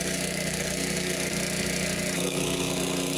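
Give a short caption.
Small petrol engine water pump running steadily at full throttle, with water gushing from its discharge hose and splashing down.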